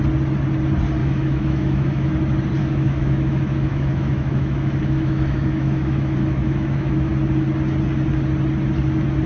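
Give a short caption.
Cabin noise inside a Boeing 787-9 taxiing on idle engines: a steady low rumble with a constant two-note hum that neither rises nor falls.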